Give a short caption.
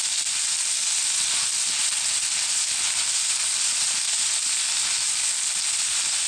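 Cubes of smoked pork belly sizzling steadily as they fry in a hot cast-iron skillet.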